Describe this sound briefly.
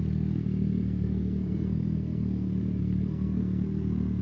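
MV Agusta Dragster 800 RR's three-cylinder engine idling steadily on its stand, with an even, unchanging note.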